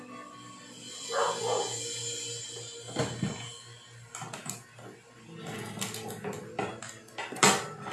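Wire bingo cage being handled: sharp knocks and clicks of the cage and its balls, several times, with a cluster near the middle and the loudest knock near the end. Two short pitched calls come about one and a half seconds in.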